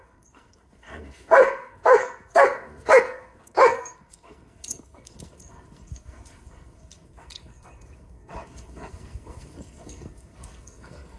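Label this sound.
dog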